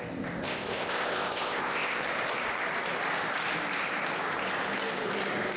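An audience applauding. The clapping starts a moment in and goes on steadily.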